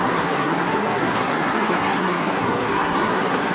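Steady room noise: an even hiss with no distinct events.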